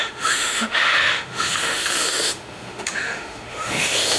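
A man breathing hard in and out through his open mouth, about six heavy, airy breaths, to cool a tongue burning from habanero pepper heat.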